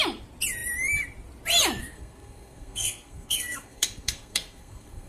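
Rose-ringed (Indian ringneck) parakeet squawking and calling: a string of high calls, some gliding steeply down in pitch, with a few sharp clicks about three and a half seconds in.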